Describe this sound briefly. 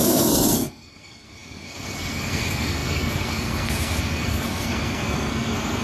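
Hot air balloon's propane burner firing.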